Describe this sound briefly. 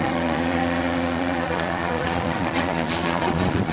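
Cat 320C excavator's diesel engine running while its hydraulic drill attachment works a steel rod into the seabed.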